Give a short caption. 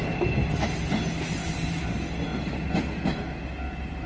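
Level-crossing alarm ringing a steady repeating two-tone ding while a JR Kyushu KiHa 47 two-car diesel railcar passes over the crossing.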